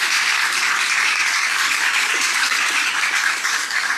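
A group of people applauding, many hands clapping together at once; the applause holds steady and then begins to die away near the end.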